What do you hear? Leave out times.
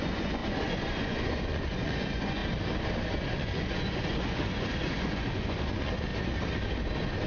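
Cars of a mixed freight train rolling past at close range: a loud, steady rumble and clatter of steel wheels on the rails.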